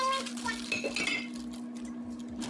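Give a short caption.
Kitchen dishes and utensils clinking and knocking in irregular strokes while cookie ingredients are prepared.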